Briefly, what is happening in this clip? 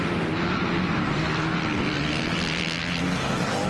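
Dirt bike engines revving hard as riders race past on the dirt course, the pitch climbing and dropping again and again as they accelerate and back off.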